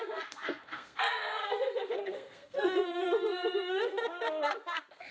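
Young women laughing hard in several high-pitched bursts, some drawn out into long squealing laughs.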